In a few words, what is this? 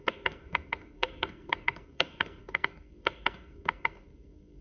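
push button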